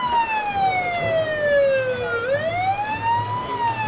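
Police car siren on a slow wail: the pitch rises over about a second, then falls more slowly over about two, one full cycle every three and a half seconds. A low steady hum joins about a second in.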